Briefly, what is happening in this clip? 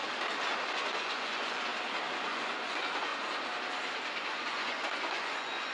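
Double-stack intermodal container cars rolling past, a steady rumble with steel wheels clicking over rail joints.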